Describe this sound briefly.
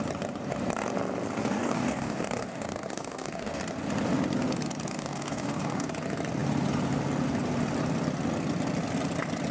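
Many Harley-Davidson V-twin motorcycle engines running together as a group of bikes pulls away one after another.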